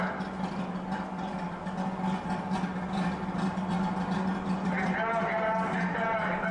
:jaramanah: :street vendor II: - three